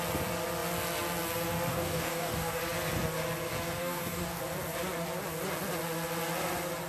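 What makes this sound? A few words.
drone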